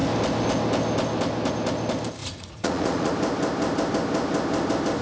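Rapid pistol fire, many shots a second, in two long strings with a short break about two and a half seconds in.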